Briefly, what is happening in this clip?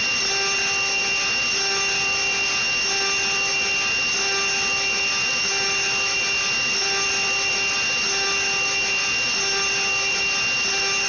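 Mini CNC router milling carbon-steel sheet with an end mill.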